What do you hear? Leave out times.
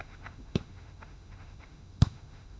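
Volleyball being passed back and forth between two players.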